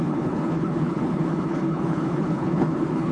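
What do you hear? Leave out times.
Steady cabin noise of a McDonnell Douglas MD-11 airliner in cruise, heard inside the cabin at a window seat beside the wing-mounted turbofan engine: an even, low rushing drone of engine and airflow.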